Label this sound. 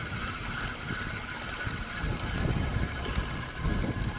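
fishing reel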